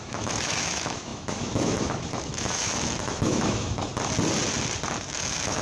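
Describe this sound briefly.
Fireworks going off overhead in rapid succession.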